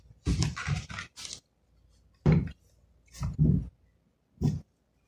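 Handling noise as a laptop is turned over on a desk: several short rustling, scraping bursts with silence between them.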